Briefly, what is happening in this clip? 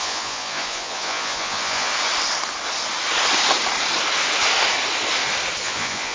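Skis sliding and scraping over packed snow: a steady hiss that swells and eases, with occasional low wind buffets on the microphone.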